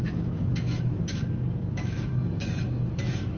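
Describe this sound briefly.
Steel pav bhaji masher and spatula knocking and scraping on a large flat tawa as the bhaji is mashed.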